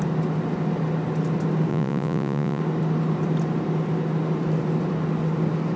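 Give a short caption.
Steady low hum inside an airliner's cabin as it taxis with its jet engines at idle, holding one even level throughout.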